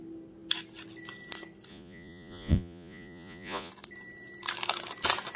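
Sharp plastic clicks and snaps as a sealed card-pack case is cut and pried open with a red-handled cutter, with one duller knock a bit under three seconds in. Near the end comes a dense crinkling and tearing of the 1976 Topps wax pack's wrapper as it is handled. Faint short high tones repeat about once a second in the middle.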